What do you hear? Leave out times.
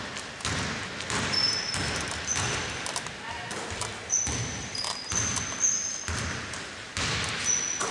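Basketball being dribbled on a hardwood gym floor, repeated bounces echoing in the large hall.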